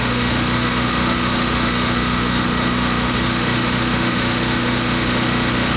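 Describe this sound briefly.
Small portable engine-driven pump running at a steady speed, a constant engine note with a rapid, even knock.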